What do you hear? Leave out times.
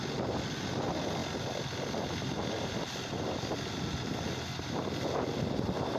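John Deere tractor's diesel engine running steadily under heavy load as it drags a towed machine through a wet, muddy field.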